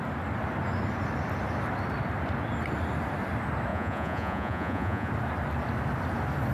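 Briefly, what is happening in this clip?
Steady rushing outdoor background noise, strongest in the low range, with no bird calls standing out.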